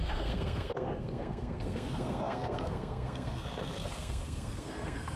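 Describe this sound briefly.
BMX bikes riding a concrete bowl: tyres rolling on the concrete, with a rushing noise and a few sharp knocks, such as tyres or pegs hitting the lip or coping.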